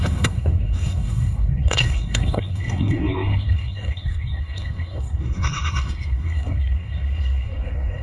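Goats bleating, once near the start and again about five and a half seconds in, over the chop and scrape of a hoe digging a furrow in rocky clay soil, with one sharp knock about one and a half seconds in.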